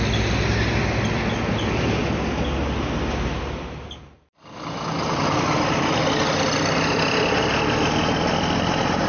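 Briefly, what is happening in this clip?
Intercity coach buses driving past through a junction in traffic, their diesel engines running loud.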